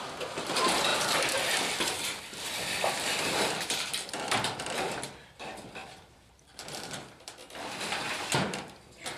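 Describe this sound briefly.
Corrugated sheet-metal roofing on a wooden frame rattling, scraping and clanking as the fallen roof section is tipped over and shifted.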